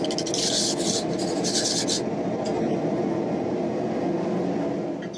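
Stiff wire brush scrubbing scale off red-hot steel on the anvil face in quick rasping strokes for about the first two seconds, over the steady rushing roar of a propane forge burner that drops away near the end.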